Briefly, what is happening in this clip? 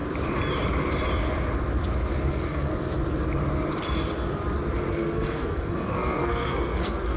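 A steady high-pitched insect chorus over the hum of honey bees crowding an open hive frame.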